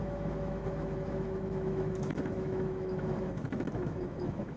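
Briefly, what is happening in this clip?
MAN 16.370 HOCL coach on the move, heard from inside the passenger cabin: a steady mix of engine and road noise.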